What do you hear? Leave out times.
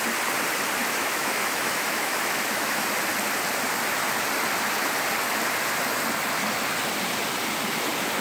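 Waterfall and creek water pouring and splashing over rocks: a steady, unbroken rush.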